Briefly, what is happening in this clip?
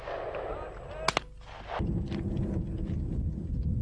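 Shotguns firing at driven pheasants.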